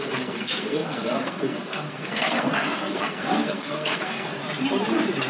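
Busy sushi-restaurant ambience: an indistinct hubbub of many voices, with a few sharp clinks now and then.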